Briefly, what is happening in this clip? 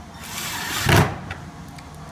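Cordless drill driving screws into cedar boards in two short runs.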